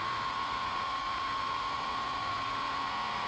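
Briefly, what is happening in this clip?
Suzuki Inazuma 750 inline-four engine running loud at a steady high cruising speed.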